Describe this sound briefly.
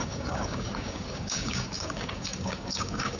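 A man chewing a mouthful of crunchy fried chicken with a crumb coating, up close: irregular crisp crackles of the breading.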